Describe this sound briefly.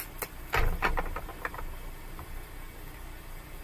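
Tarot deck being shuffled by hand.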